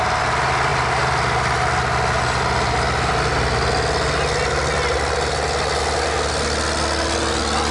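Tractor diesel engine idling steadily, with no revving.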